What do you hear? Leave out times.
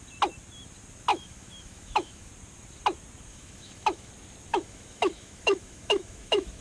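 A bird call repeated over and over.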